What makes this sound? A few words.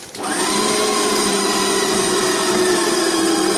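winch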